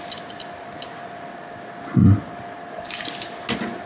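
Die-cast toy cars handled in the fingers: small metal and plastic clicks and rattles, in a short cluster at the start and again about three seconds in.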